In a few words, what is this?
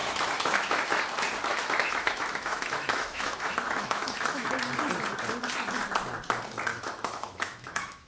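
applause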